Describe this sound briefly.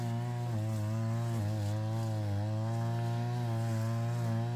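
Backpack brush cutter's engine running under load as the blade cuts through thick grass.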